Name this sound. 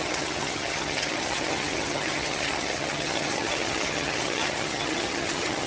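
rain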